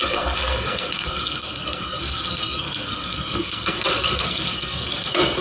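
Oil sizzling and crackling around breaded potato patties (aloo tikki) shallow-frying in a nonstick pan, a steady hiss with scattered small pops. A couple of sharp clicks stand out, the loudest about five seconds in.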